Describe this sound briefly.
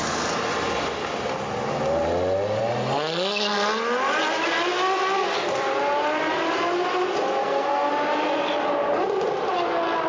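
Supercar engines: the Maserati MC12 Corsa's V12 revving loudly as it moves off slowly.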